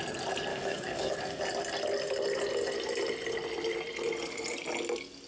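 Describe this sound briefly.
Water poured in a steady stream from a glass measuring cup into a large glass mason jar, its pitch rising slowly as the jar fills.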